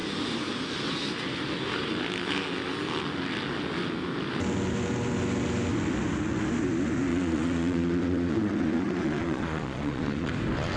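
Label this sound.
dirt bike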